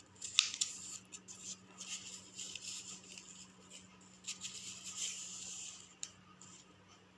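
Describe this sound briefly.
Hands working silk thread on a small piece of cardboard: crisp rustling and scraping, with a few sharp clicks.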